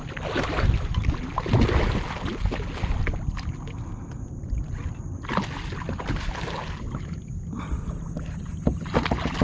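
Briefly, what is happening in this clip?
Water splashing in repeated irregular bursts as a hooked redfish thrashes at the surface beside a kayak while it is fought in and landed.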